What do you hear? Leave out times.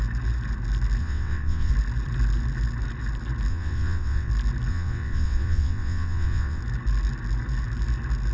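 Steady rumble of a fatbike being ridden over packed snow, heard through a handlebar-mounted action camera: wind on the microphone and the fat tyres rolling, with no break or change.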